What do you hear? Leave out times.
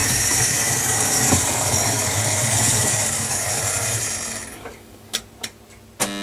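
Model electric locomotive running on the layout track.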